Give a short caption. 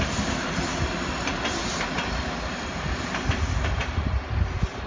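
TTC subway train passing on surface tracks: steady wheel-and-car rumble with repeated clicks of the wheels over the rail.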